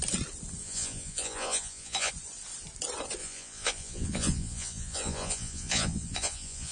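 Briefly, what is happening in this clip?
Steel spoon stirring diced sponge gourd frying in a black kadai.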